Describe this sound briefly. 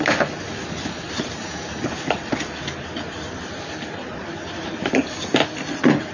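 Hard plastic toy refrigerator being handled by hand: a scattering of sharp clicks and knocks, about six in all.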